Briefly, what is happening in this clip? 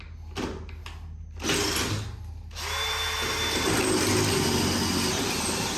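DeWalt cordless drill boring out a broken-off bolt: a couple of short trigger bursts.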